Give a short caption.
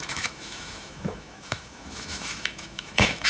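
A thin pointed tool pushed through the rim of a paper plate to make holes: quiet rubbing and rustling of the paper.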